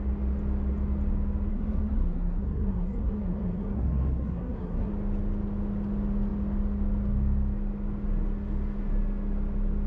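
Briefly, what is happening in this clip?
Off-road vehicle's engine and drivetrain running steadily at low trail speed, with a constant hum and an uneven low rumble.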